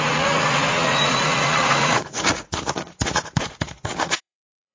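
A steady hiss with a low hum, then from about two seconds in a quick run of short scratchy strokes of a felt-tip marker writing words, cutting off abruptly near the end.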